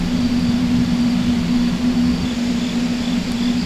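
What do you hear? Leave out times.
Crickets chirping in steady repeating pulses over a constant low hum.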